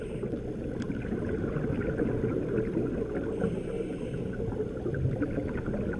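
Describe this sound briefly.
Underwater ambience picked up through a camera's waterproof housing.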